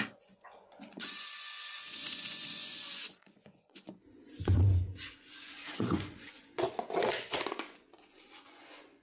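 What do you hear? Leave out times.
Cordless impact wrench, powered by a rebuilt 21700 lithium-ion pack, running in bursts.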